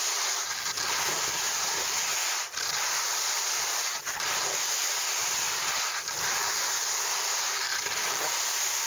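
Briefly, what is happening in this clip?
Steady, loud rushing hiss of a fast slide down a groomed snow slope: snow scraping underfoot and wind over the microphone, with a few sharp knocks along the way.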